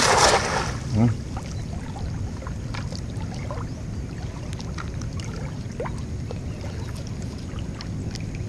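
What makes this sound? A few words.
cast net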